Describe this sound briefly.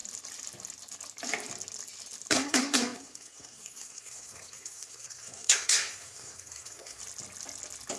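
Egg curry in a yogurt gravy sizzling and bubbling in a non-stick kadai, with a wooden spatula knocking and scraping against the pan a few times.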